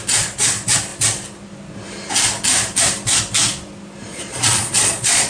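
Kitchen knife slicing into a raw sweet potato on a wooden chopping board, in three runs of quick sawing strokes with short pauses between them.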